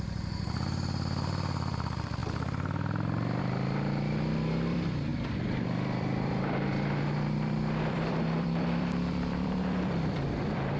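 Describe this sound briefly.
Yamaha V Star 650 Custom's air-cooled V-twin running under a rider at steady cruising speed, with wind noise underneath.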